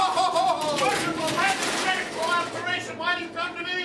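An actor playing Marley's ghost letting out a loud, wavering cry over a dense rattling, hissing noise that fades after about two and a half seconds, in keeping with the ghost shaking its chains. Shorter shouted syllables follow near the end.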